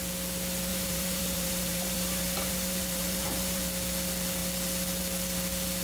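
Steady low hiss with a faint constant electrical hum: the background noise of the microphone and sound system while nothing else is heard.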